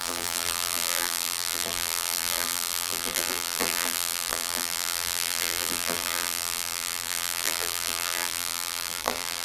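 Onions, capsicum and sauce sizzling in a hot granite-coated nonstick wok as a steel spatula stirs them, with a steady frying hiss and scattered sharp taps and scrapes of the spatula against the pan.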